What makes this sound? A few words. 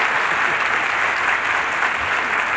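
audience applause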